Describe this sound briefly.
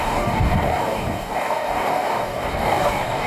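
Handheld plasma cutter cutting through rusty sheet steel, a steady hiss that runs without a break.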